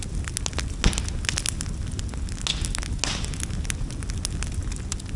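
Log campfire crackling, with scattered sharp pops of the burning wood; the loudest pops come about a second in and near three and a half seconds in.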